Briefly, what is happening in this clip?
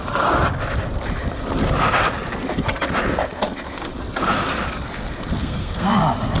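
Hardtail mountain bike rolling fast down a dirt trail: a steady rush of tyre and trail noise, with frequent knocks and rattles as the bike goes over bumps, and wind buffeting the microphone.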